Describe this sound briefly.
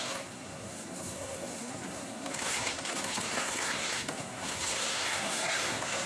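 Hydraulic excavator demolishing a brick building: continuous crunching and cracking of brick and wood debris as the bucket tears into the walls. The excavator's engine runs steadily underneath.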